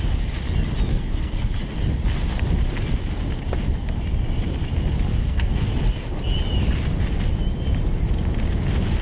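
Steady wind rumble buffeting the microphone of a camera on a fast-moving mountain bike.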